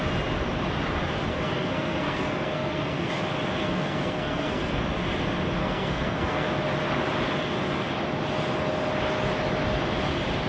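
Boeing 737-800 airliner's jet engines running through the landing roll-out and turn-off, a steady whine over a broad, even rush of engine noise.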